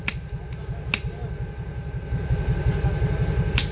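Offroad 4x4's engine idling with a low, even pulse, with three sharp clicks or snaps over it.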